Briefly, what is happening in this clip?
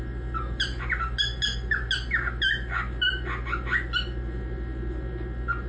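Grey cockatiel calling.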